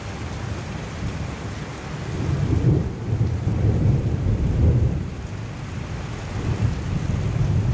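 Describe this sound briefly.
Thunderstorm: heavy rain hissing steadily.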